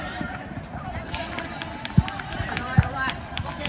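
Open-air ambience of a football match: distant voices of players calling across the pitch. A run of light ticks comes in the second half, with two dull thuds about two and three seconds in.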